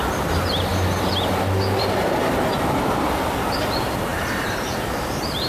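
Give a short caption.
Birds calling.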